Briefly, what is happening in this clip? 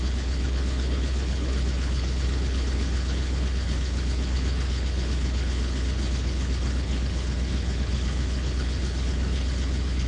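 GMC motorhome's V8 engine idling steadily.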